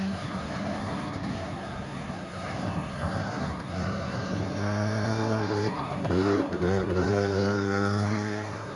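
Two Polaris Predator 90 two-stroke quad engines running at idle, with several quick throttle blips a little over five and a half seconds in, the loudest part.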